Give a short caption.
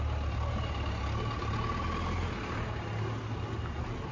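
JCB 3DX backhoe loader's diesel engine running as the machine drives past, in several spliced shots.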